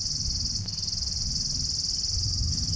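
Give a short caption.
An insect's high, steady, rapidly pulsing buzzing trill.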